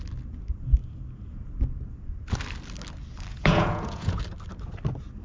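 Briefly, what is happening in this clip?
Plastic wrapping crinkling and a cardboard rifle box being handled and slid about, in several rustling, scraping bursts.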